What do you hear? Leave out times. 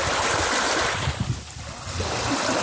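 Small sea waves washing up onto a sandy beach and drawing back.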